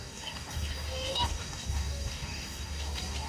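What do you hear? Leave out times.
Black swans calling: a series of short, soft rising-and-falling notes.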